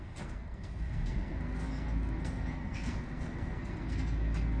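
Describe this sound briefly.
Scania L113CRL bus's rear-mounted 11-litre six-cylinder turbo diesel heard from inside the cabin while driving.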